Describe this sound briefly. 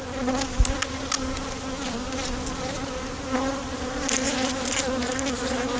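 A swarm of honey bees buzzing at a hive nesting in a wall void, a steady hum from a colony growing agitated at the disturbance. A few sharp clicks cut through it.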